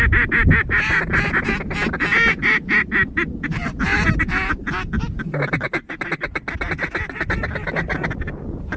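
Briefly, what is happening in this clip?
Duck call blown close by in long runs of fast, rapid-fire chatter, with short breaks between runs, calling to ducks in flight.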